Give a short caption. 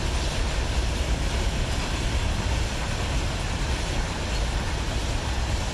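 Goods train of covered wagons rolling past: a loud, steady rumble of wagon wheels running on the rails.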